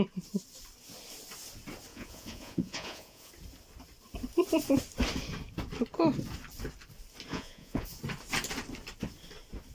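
Fox cubs giving short, pitched calls: a brief one early, then a cluster of several about halfway through.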